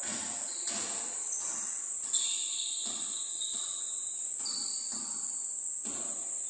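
Steady high-pitched chirring of crickets runs throughout. Scattered thuds of a basketball bouncing on the court come through under it.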